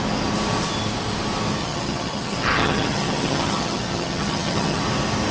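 Steady background machinery noise in a workshop, with a low hum. A short, louder sound comes about two and a half seconds in.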